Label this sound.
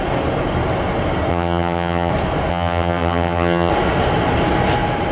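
diesel train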